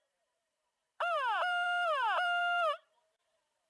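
A loud siren-like tone of under two seconds, starting about a second in. It swoops down twice, each time settling on a held note, and drops away as it cuts off.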